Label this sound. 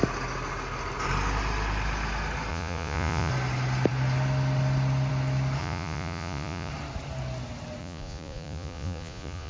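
truck engine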